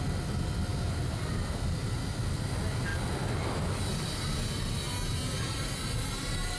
Praha, Belehradská, Tram #6
strange sounds in tram #6 while driving downhill